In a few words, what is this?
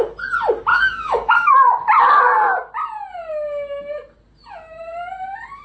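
dog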